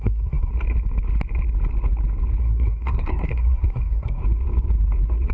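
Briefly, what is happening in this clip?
Mountain bike rolling fast over a dirt trail: a steady low rumble with frequent small rattles and knocks as the bike goes over bumps.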